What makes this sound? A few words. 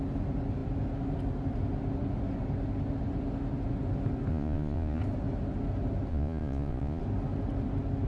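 hum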